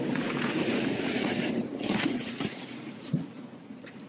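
A dog's paws scraping and sliding over a hardwood floor: a hissing rub for about a second and a half, then a few light clicks and scuffs of claws on the wood.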